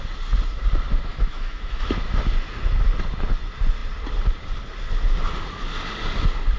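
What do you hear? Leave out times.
Wind buffeting an action camera's microphone over rushing, splashing sea water as a stand-up paddleboard rides a wave.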